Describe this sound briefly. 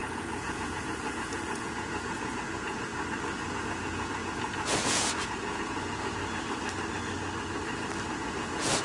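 Domestic cat purring steadily close to the microphone, a low pulsing rumble, with a few brief rustles of handling.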